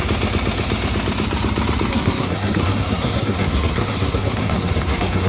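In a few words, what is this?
motorcycle engine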